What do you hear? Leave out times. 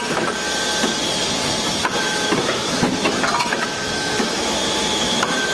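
CNC hydraulic plate punching and marking machine working a 20 mm steel plate: steady machine noise with rapid, irregular tapping and clicks, and a high whine that comes and goes in short stretches.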